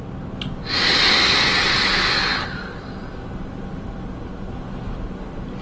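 A faint click, then a person's long, forceful breath of about two seconds, taken during a large vape hit.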